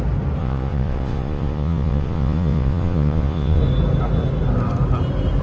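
Steady low rumble of background noise, with a few faint short high tones over it.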